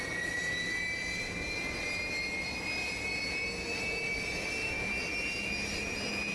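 Kawasaki T-4 jet trainer's turbofan engine whining as it spools up on the ground. A high whine rises slowly and steadily in pitch over a steady rushing noise, typical of an engine start before taxi.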